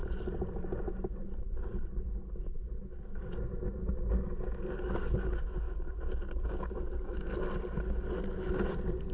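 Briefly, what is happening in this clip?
Muffled underwater rumble and sloshing picked up by a GoPro inside its waterproof housing.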